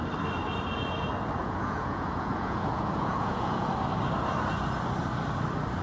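Steady road traffic noise, with a brief high-pitched tone in the first second and a half.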